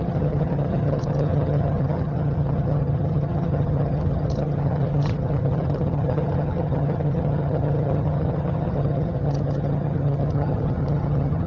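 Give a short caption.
A motorcycle on the move, heard from a camera mounted on the bike: a loud, steady low rumble of engine, road and wind on the microphone. A few short clicks are scattered through it.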